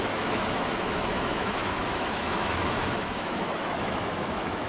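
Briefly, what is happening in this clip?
Steady rushing water noise at the water's edge, even and unbroken throughout.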